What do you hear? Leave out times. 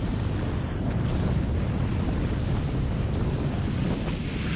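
Wind rumbling on the action-camera microphone while skiing downhill at speed, with the hiss of skis sliding on groomed snow.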